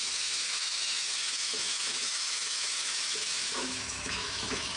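Chopped tomatoes and fried onions sizzling in a hot wok while a wooden spatula stirs them in. The sizzle is steady and eases a little near the end.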